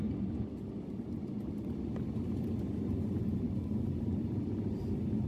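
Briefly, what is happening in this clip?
Airliner cabin noise on the landing rollout: a steady low rumble of wheels and engines on the runway, with a faint whine slowly falling in pitch.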